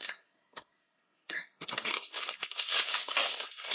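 Foil wrapper of a Pokémon card booster pack crinkling as it is handled and opened: a few short rustles, a brief pause, then steady dense crinkling from about one and a half seconds in.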